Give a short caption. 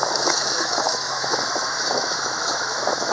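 Tracked armoured vehicles driving across a field.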